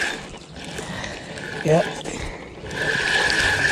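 Spinning reel being cranked to bring in a hooked fish, giving a steady high whine that comes and goes and is strongest near the end. A short spoken "yep" comes about two seconds in.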